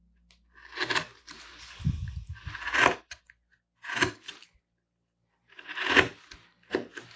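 A #7, 6 mm carving gouge, pushed by hand, slicing into mahogany while undercutting an edge. It makes about five short, crisp cutting scrapes with pauses between them, the loudest about two and a half seconds in and again about five and a half seconds in.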